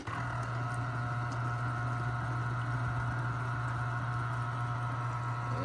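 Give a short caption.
Electric citrus juicer's motor humming as a lemon is pressed onto its spinning reamer.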